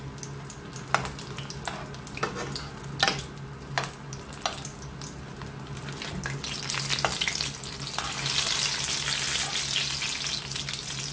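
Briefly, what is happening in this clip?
Spring rolls shallow-frying in hot oil in a nonstick pan, sizzling and crackling, with sharp clicks of a metal spoon against the pan as they are turned.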